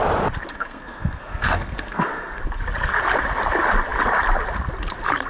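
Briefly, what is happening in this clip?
Splashing of feet wading through shallow seawater, with wind buffeting the microphone.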